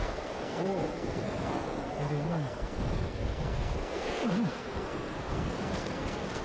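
Surf breaking and washing over a rocky shore, with wind buffeting the microphone. A few short voice sounds come through, around one, two and a half and four and a half seconds in.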